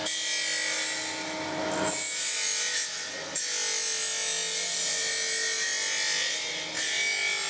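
Surface grinder's abrasive wheel grinding a flat steel workpiece on automatic feed: a steady, loud grinding rasp over the hum of the wheel motor. The sound shifts every couple of seconds as the table carries the work back and forth under the wheel.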